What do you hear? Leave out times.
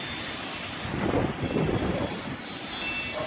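Porch wind chimes ringing on and on, a jumble of high, overlapping tones, as gusty wind comes and goes. Several louder rushes of wind swell and fade.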